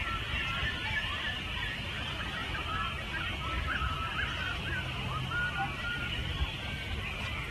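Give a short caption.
Geese and black swans calling: many short honks and squeaky notes scattered throughout, over a steady low rumble.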